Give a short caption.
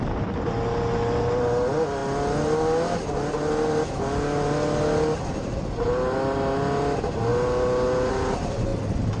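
Cosworth engine of a four-wheel-drive Fiesta Proto off-road racer, heard from inside the cockpit, revving hard under racing load. Its pitch climbs and drops again and again as the driver shifts gears and lifts off, with a few short lifts along the way.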